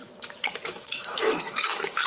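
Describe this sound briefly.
Cooked shrimp being peeled by hand, the wet shells giving a dense run of crackling clicks.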